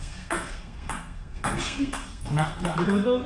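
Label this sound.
table tennis ball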